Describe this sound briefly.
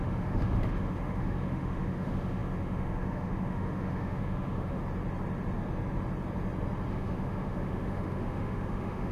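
Alfa Romeo 156 being driven along at road speed, heard from inside the cabin: steady engine, tyre and wind noise.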